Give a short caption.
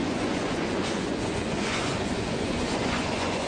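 Freight train cars rolling past over a grade crossing, a loud rumble with wheels clacking over the rail joints.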